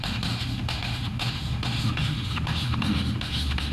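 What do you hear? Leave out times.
Chalk writing on a blackboard: a quick irregular run of sharp taps and light scratches as letters are written, over a faint steady low hum.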